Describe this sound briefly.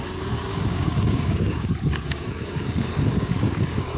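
Wind buffeting the microphone of a moving road vehicle, with its engine running steadily underneath.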